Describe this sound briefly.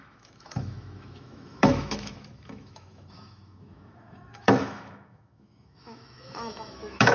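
Plastic water bottle being flipped and landing on a hard surface again and again.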